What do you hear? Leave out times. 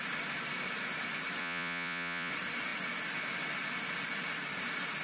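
Turbomeca Turmo C6 gas turbine engine running steadily on a test stand: a loud, even rush with a constant high-pitched turbine whine.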